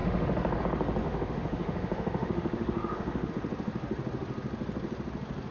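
Firefighting helicopter with a water bucket slung beneath it, its rotor beating in a rapid, even pulse that slowly fades.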